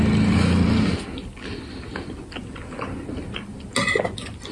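A person eating mantı with a spoon: a low steady hum that stops about a second in, then soft chewing with small clicks, and a short clink of the spoon on the plate about four seconds in.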